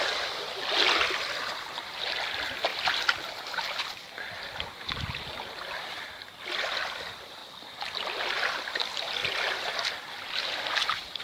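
Small river waves lapping onto a pebbly shore, a rushing wash that swells and fades every second or two, with faint clicks of water on pebbles.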